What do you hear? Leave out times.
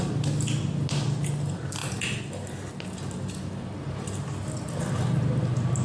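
Fingers squishing and mixing rice and beef gravy on a stainless-steel plate: wet squishes and sharp little clicks, scattered irregularly.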